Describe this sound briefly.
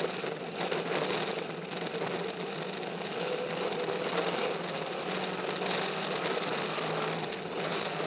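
Dirt-track race car engine running hard, heard from an onboard camera inside the cockpit, its pitch wavering up and down as the throttle comes off and goes back on through the corners. A rough, buzzing drone with dirt and wind noise mixed in.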